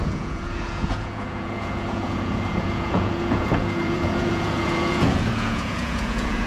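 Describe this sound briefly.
Refuse truck's rear bin lift and hydraulics running steadily while a large four-wheeled wheelie bin is lifted, tipped and emptied into the hopper, with repeated metal clanks and bangs as the bin is shaken and knocked against the lift.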